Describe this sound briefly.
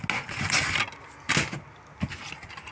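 Plastic DVD cases being handled: one laid down on a table and another picked up, with scattered clicks, knocks and rubbing of plastic.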